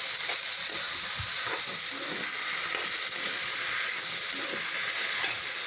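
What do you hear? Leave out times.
Sliced gourd and potatoes sizzling steadily in hot oil in a pan, with a few light scrapes of a spatula as they are stirred.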